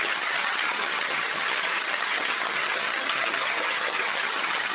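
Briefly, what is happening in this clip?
Large theatre audience applauding steadily, a dense continuous clapping that holds at an even level throughout.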